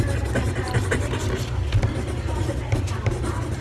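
Pencil writing on paper: light, irregular scratching strokes and small ticks as the tip moves across the page.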